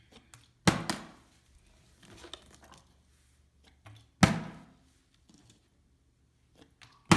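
A plastic water bottle being flipped and landing on a ceramic tile floor: three sharp thunks about three seconds apart.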